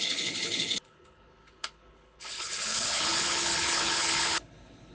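A gouge cuts into a large wooden bowl spinning on a lathe for about a second and a half, a hissing, tearing noise that stops abruptly. After a single click, a louder power tool runs with a steady motor tone for about two seconds and then cuts off suddenly.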